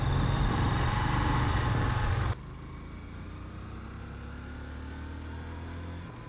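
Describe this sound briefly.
Motorcycle engine running on the road, its pitch rising and falling as it revs and shifts.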